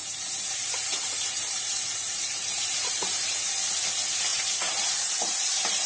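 Diced potatoes sizzling in hot oil with cumin seeds in a stainless steel kadhai, a steady loud hiss. From about two and a half seconds in, a steel spoon scrapes and clinks against the pan a few times as the potatoes are stirred.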